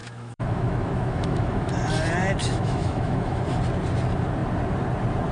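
Steady road noise inside a car moving at highway speed: a loud, even rumble of tyres and engine heard from the cabin. It starts abruptly about half a second in.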